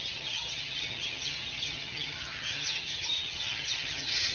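Many small birds chirping together, a steady chorus of short high chirps.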